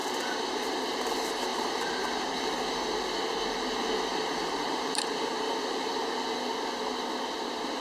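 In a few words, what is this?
ambient noise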